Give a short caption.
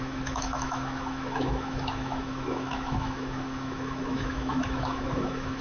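Typing on a computer keyboard: irregular, quick key clicks, over a steady low hum.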